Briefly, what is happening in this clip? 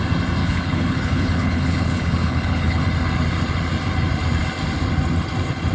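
Yanmar YH850 combine harvester's diesel engine running steadily under load while it harvests rice: a steady low drone with fainter steady higher tones above it.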